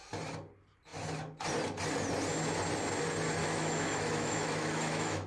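Cordless drill with a step bit drilling into the thin sheet steel of a 1954 VW Beetle door bottom. It starts with two short trigger pulls, then runs steadily for about three and a half seconds with a thin high whine, and stops shortly before the end.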